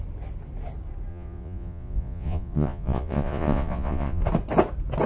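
Cardboard box rustling and scraping as a tightly packed part is worked loose from it by hand. It is faint at first, then a quick run of scuffs and knocks from about halfway.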